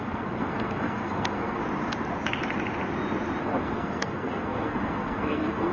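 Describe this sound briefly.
Open-air football pitch ambience: a steady rush of noise with distant voices, and a few sharp taps of a football being kicked.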